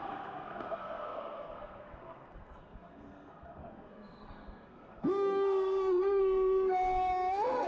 Ultras from football club FC Copenhagen supports their team in a 5-1 defeat against FC Midtjylland